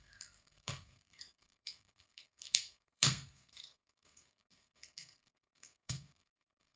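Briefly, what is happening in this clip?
K'nex plastic rods and connectors being snapped together by hand: a handful of sharp plastic clicks at irregular intervals, with fainter ticks of pieces being handled between them.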